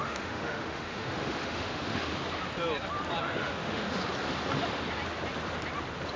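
Steady wash of surf and wind buffeting the microphone, with faint voices now and then in the background.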